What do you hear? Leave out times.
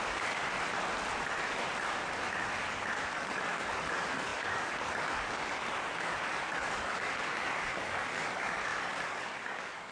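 Audience applauding.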